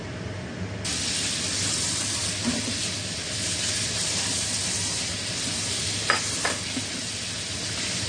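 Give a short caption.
Tap water running and splashing into a plastic colander as food is rinsed by hand.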